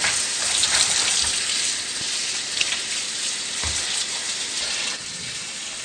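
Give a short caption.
Kitchen tap running into a plastic bowl of ponnanganni greens while hands swish and rinse the leaves: a steady splashing hiss of water.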